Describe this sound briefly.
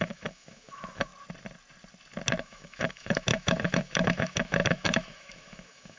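Downhill mountain bike clattering over a rough dirt trail: dense runs of rapid knocks and rattles from the bike's chain, frame and suspension, with a few short smoother stretches between.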